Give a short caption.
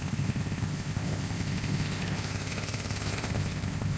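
A small engine running steadily.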